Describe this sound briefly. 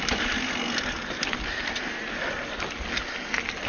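Electric mountain bike riding fast down a dry dirt trail: tyres rolling and crunching over dirt and loose stones, with the bike rattling over bumps. Steady throughout.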